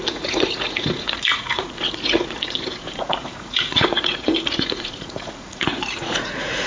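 A person chewing a spicy seafood papaya salad with rice noodles: quiet, wet mouth sounds with scattered clicks, the two sharpest about one and a half seconds in and about three and a half seconds in.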